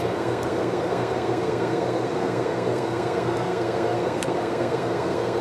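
Steady whirring background noise of the kind a room fan or air conditioner makes, with a few faint ticks from washi tape and planner paper being handled.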